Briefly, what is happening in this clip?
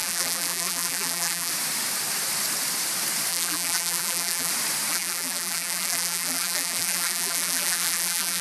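Water pouring over a stone spillway wall and splashing into the pool below, a steady, loud rush.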